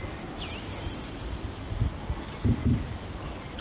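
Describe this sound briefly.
Oropendolas calling at their colony of hanging nests.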